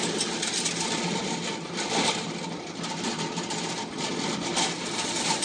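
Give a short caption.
Motorized McCormick corn sheller running steadily on its belt drive, ears of corn being shelled in it and the loose kernels clattering out into a bucket.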